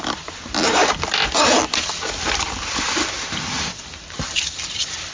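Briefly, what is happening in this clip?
Zipper on a fabric carrying case being pulled open, with rasping handling noise and a few sharp knocks as the case is handled.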